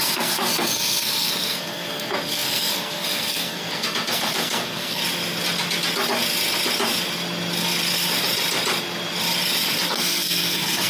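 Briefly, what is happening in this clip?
Tools working a large piece of wood: steady rubbing and rasping over a low hum, broken by several short runs of rapid sharp taps.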